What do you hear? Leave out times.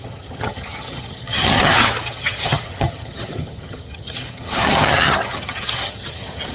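Thick, foamy wet paste being squished and squeezed by a gloved hand.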